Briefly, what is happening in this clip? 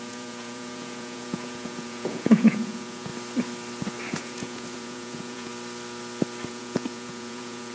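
Steady electrical mains hum.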